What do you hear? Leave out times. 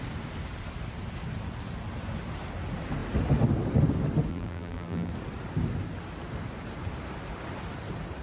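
Heavy rain on a car, heard from inside it, with floodwater rushing and splashing under and beside the car as it drives through water covering the road.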